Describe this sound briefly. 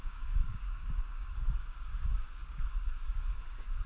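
A mountain stream flowing steadily, with footsteps on a stony path and a low wind rumble on the microphone.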